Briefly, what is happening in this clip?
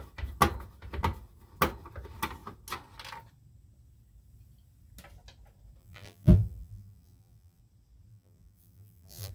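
Screwdriver working against a plastic roof vent fan housing and ceiling panel.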